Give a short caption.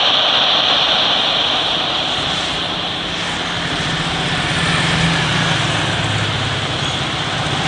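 Airbus A330neo's Rolls-Royce Trent 7000 turbofans running at taxi power.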